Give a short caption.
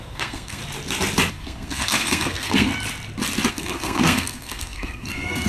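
A knife slitting and tearing clear plastic packing tape on a cardboard box: irregular crinkling and scraping of tape and cardboard.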